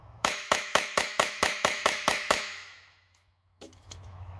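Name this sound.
pistol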